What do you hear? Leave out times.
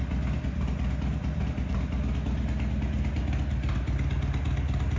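Buell XB9SX's air-cooled V-twin engine idling steadily, running smoothly after a throttle position sensor reset.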